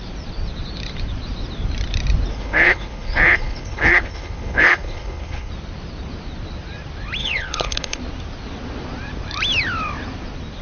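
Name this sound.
duck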